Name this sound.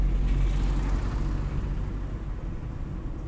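car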